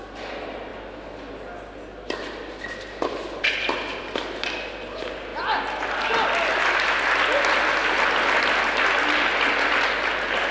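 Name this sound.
tennis ball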